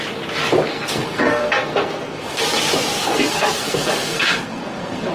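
Food sizzling in a wok on a gas range, with a metal ladle clanking and scraping against the wok; a few of the clanks ring briefly. The sizzle swells loudly for about two seconds midway, with more clanks through it.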